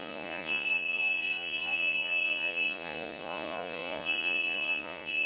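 A horn-like tone sounding in three blasts over crowd chatter: a long blast about half a second in, then two short ones near the end.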